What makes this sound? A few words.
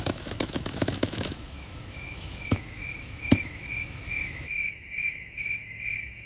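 cricket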